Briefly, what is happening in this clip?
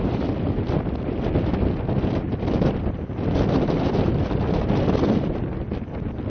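Wind buffeting the microphone in loud, uneven gusts.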